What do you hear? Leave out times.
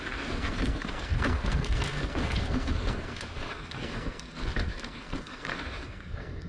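Mountain bike rolling over loose gravel and rock: tyres crunching on stones, with a steady scatter of clicks and rattles from the bike.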